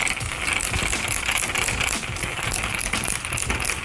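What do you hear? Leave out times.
Small precision screwdriver turning a screw into a 3D-printed ABS plastic case, making quick, irregular rattling clicks.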